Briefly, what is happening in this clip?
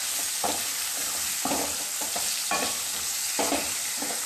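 Sliced onions and green capsicum sizzling in oil in an aluminium kadai, with a steady frying hiss.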